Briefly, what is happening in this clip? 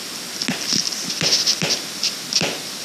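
Handwriting: irregular light taps and short scratchy strokes of a pen on a writing surface, about a dozen in quick uneven succession.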